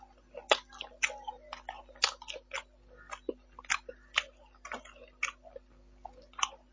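Close-miked chewing of rice and boal fish curry: a quick, irregular run of wet mouth clicks and smacks.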